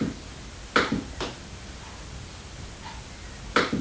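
Sharp clicks from a Microsoft Surface Book 2 laptop's trackpad and keys, a handful at irregular intervals: one at the start, a quick run of three about a second in, and a pair near the end. Between them the room is quiet.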